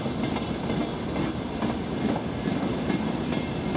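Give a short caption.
Freight train of open-top gondola wagons rolling past close by.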